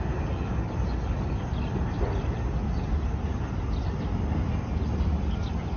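Outdoor city-park ambience: a steady low rumble with faint, scattered high bird chirps.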